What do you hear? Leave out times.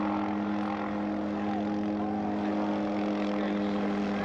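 Hughes 500-series helicopter flying in and landing, its rotor and turboshaft engine running the whole time. A loud, steady drone whose tones shift in pitch as it approaches and settles on the ground.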